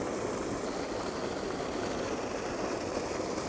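Steady rush of water pouring from a spillway pipe into a creek, an even noise that holds at one level throughout.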